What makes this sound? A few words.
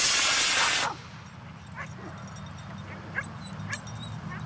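dog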